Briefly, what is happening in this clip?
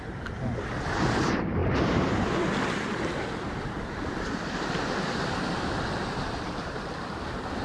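Ocean surf washing and breaking over shoreline rocks, with wind rumbling on the microphone.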